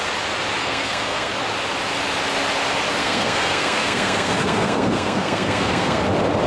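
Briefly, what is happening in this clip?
Vehicles driving through deep standing water on a flooded street, their tyres pushing a wash of water and spray, over steady rain.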